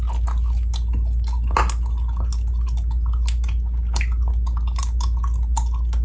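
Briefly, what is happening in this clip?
Gum chewed close to the microphone: irregular wet smacks and clicks.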